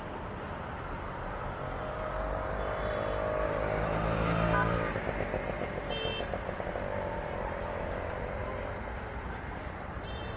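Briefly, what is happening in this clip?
Street traffic: vehicles running past.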